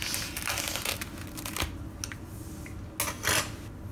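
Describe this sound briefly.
Plastic cling wrap over a foam meat tray being cut and torn open with a knife and fork, in scattered sharp crackles and crinkles separated by quiet pauses.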